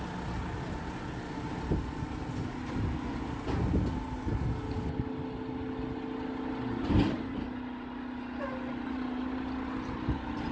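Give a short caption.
Garbage truck running.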